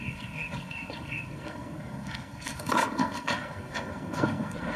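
A bird calls a run of short repeated notes in the first second and a half. About three seconds in, a tennis racket strikes the ball on a serve with a sharp crack, followed by a few fainter knocks.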